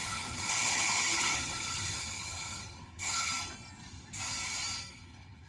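Long freight train of open wagons rolling away along the track, with three bursts of high-pitched hissing screech, the loudest about half a second in; it fades down near the end.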